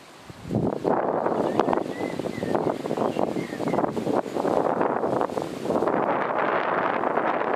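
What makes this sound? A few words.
wind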